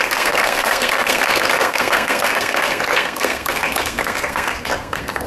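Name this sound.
audience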